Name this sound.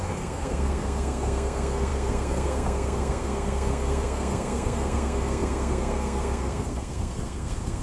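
boat engine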